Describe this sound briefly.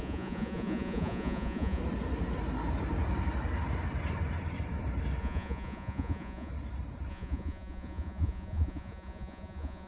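Double-stack intermodal freight train rolling past at close range.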